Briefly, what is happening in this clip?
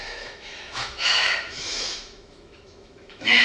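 A woman's hard, forceful breaths from exertion: a few sharp, hissing exhales.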